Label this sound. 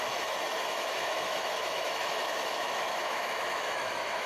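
magnetic drill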